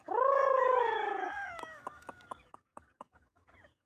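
Rooster crowing once, a loud call of a little over a second that starts shortly after the beginning and trails away. It is followed by a run of short, sharp clicks.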